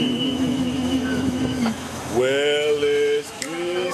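Men's voices singing a cappella in harmony: a long low note held with vibrato breaks off about two seconds in, then new notes glide up into a held chord.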